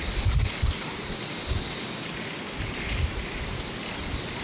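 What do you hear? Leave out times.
Pond-side outdoor ambience: a steady high-pitched insect drone under scattered bird chirps.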